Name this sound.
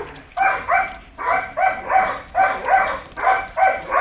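dog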